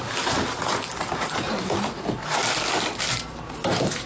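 A cardboard box of individually wrapped granola bars being opened and emptied onto a plate: cardboard and plastic wrappers rustling and crinkling, with a sharp knock a little before the end.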